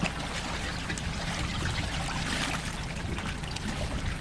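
Water splashing at the boat's side as a tuna is handled in the water, over the steady hum of an idling outboard engine; the splashing is loudest about two and a half seconds in.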